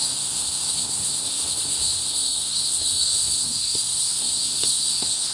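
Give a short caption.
A steady, shrill chorus of insects trilling, with scattered faint clicks.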